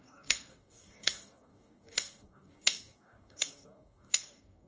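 Kitchen scissors snipping kimchi in a bowl of rice: six crisp cuts, about one every three-quarters of a second.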